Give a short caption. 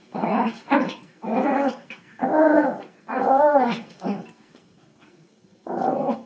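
Pomeranian growling playfully in a string of short bursts that waver in pitch while it wriggles on its back.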